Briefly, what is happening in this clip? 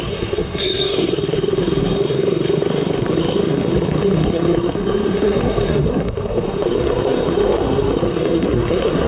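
Busy street traffic: the running engines of cars and motorbikes, with several short horn blasts.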